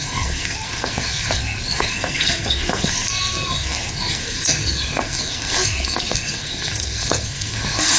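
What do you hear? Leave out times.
Hand squishing and stirring a mashed banana-stem mixture in a ceramic bowl, with a few sharp clinks of bangles and fingers against the bowl.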